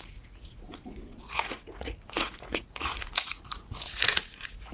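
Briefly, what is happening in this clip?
Close-miked eating of flaky kouign-amann pastry: several crisp, crunchy bites through the layered crust, with chewing and small crackles in between.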